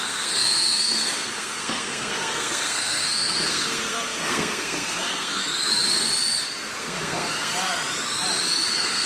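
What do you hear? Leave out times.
Several 21.5-turn brushless electric RC late model race cars lapping a dirt oval.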